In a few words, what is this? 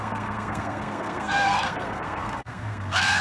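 raven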